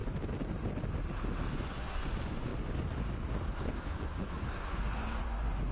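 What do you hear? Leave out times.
Loud wind rumble buffeting the microphone of a moving car, over the engine and tyre noise of the car and the city traffic around it.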